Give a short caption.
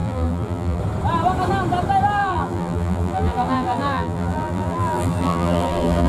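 Hino truck's diesel engine labouring on a steep, slippery uphill hairpin.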